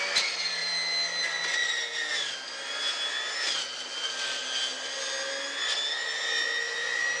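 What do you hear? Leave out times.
Red electric juicer running with a high motor whine as celery and vegetables are pushed down its feed chute, the pitch wavering and dipping as the load changes.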